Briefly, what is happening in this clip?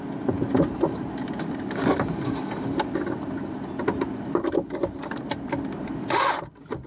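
Ridgid cordless driver running under load as it drives a mounting screw into wood, with a dense rattling clatter; it runs almost without pause.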